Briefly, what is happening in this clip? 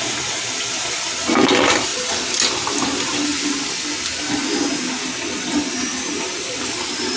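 Chicken pakodi frying in oil in a kadai, a faint steady sizzle.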